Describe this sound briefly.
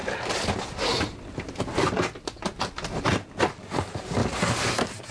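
A large cardboard box being torn open by hand: irregular tearing, scraping and rustling of cardboard and packing tape as the seam is ripped and the flaps are pulled back.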